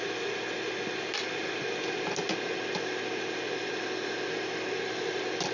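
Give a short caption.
Beaten egg with asparagus and mushrooms frying in a nonstick wok on a gas hob: a steady, gentle sizzle under a faint steady hum. A few sharp clicks of chopsticks against the pan are heard.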